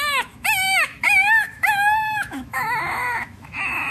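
French bulldog puppy making a run of short, high whining calls, about six in a row, each bending up and then down in pitch; the last two are hoarser.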